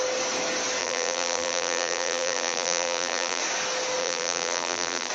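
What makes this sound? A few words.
ventilation fan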